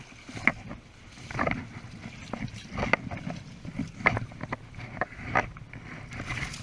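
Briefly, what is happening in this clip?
Shallow river water splashing and sloshing around a landing net as an Atlantic salmon grilse is netted, with irregular sharp splashes and knocks throughout.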